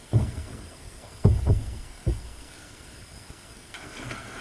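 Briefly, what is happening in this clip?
Kayak paddling.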